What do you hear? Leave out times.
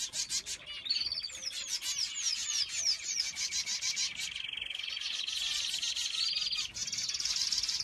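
Small aviary birds chirping and singing together.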